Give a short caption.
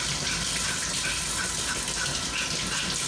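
Kitchen tap running steadily as carrots are washed under it.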